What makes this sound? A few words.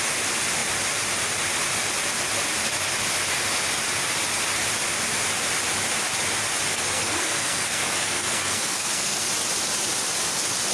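waterfall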